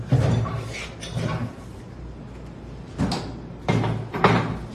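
Coats 7060AX rim-clamp tire changer in use: about five short clunks and air-hiss bursts as its pneumatic clamps and pedals are worked and the wheel is handled on the turntable, over a steady low hum.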